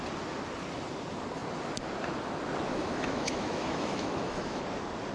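Steady rushing of stream water, an even wash of noise, with a single sharp click about two seconds in.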